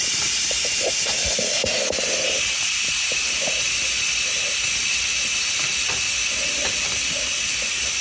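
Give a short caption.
Instant Pot pressure cooker venting steam through its release valve after high-pressure cooking: a steady high hiss that eases slightly over time.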